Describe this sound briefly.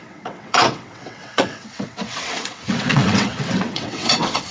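Thick battery cables being handled and pushed into place at battery terminals.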